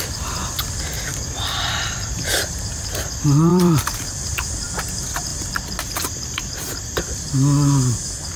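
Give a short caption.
Rainforest insects droning steadily at a high pitch, with scattered clicks and taps.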